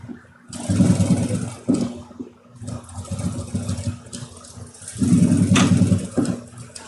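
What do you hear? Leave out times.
Electric lockstitch sewing machine stitching in several short bursts, stopping and starting as a seam is sewn along the edge of a quilted pencil case beside its zipper.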